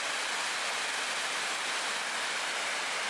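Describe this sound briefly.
Waterfalls rushing into a river: a steady, even wash of falling water.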